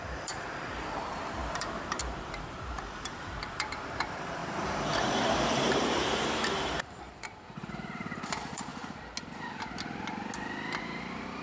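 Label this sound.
traffic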